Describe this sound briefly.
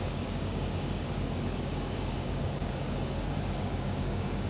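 A steady, low mechanical hum under a constant background noise, unchanging throughout.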